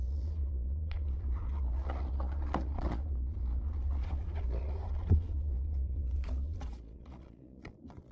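Paper pages of a spiral-bound notebook rustling and flipping as they are handled, with scattered clicks and one sharp knock about five seconds in. Under it runs a low steady hum that drops away about six and a half seconds in.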